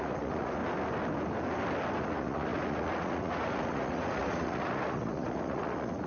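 Steady wind rush buffeting the microphone of a camera carried on a moving motorcycle, with the motorcycle's running and road noise mixed in underneath.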